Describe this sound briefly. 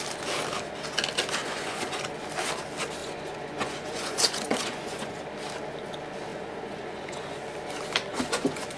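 A person eating fried chicken close to the microphone.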